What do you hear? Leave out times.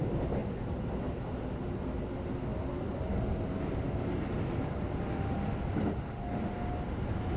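Inside a Keikyu New 1000 series electric train with Toshiba IGBT-VVVF inverter control: the inverter and traction motor whine climbs steadily in pitch as the train accelerates, over the rumble of wheels on rail.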